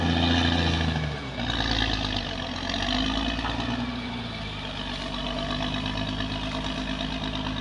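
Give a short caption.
CAT D6R XL bulldozer's diesel engine working under load as the dozer pushes earth.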